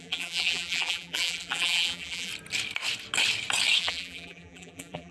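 Metal utensil clinking and scraping against a steel pot in several short bursts, quieter near the end.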